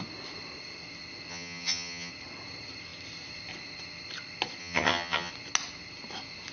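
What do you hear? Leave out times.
Steel pliers clinking and scraping against a metal bowl and the freshly cast aluminum part as it is dug out of the casting sand.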